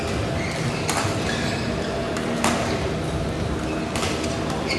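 Badminton rally: a shuttlecock struck back and forth by rackets, three sharp hits about a second and a half apart.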